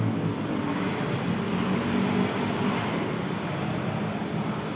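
Motor vehicle running steadily with road and wind noise: a low engine hum under a continuous rush of noise.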